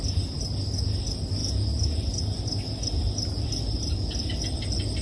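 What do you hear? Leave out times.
Insects chirring in a steady high-pitched trill, with a low rumble underneath.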